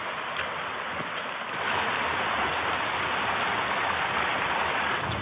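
Mountain stream rushing over rocks and a small cascade into a pool: a steady rush of water, a little louder from about two seconds in.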